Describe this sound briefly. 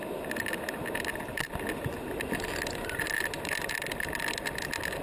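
Underwater sound of a swimming pool picked up by a submerged camera: a steady hiss with scattered knocks and clicks.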